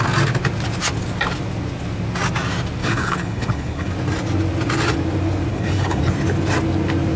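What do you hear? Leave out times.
Pencil lead scratching faintly on plywood as it traces around an MDF template, over a steady low hum.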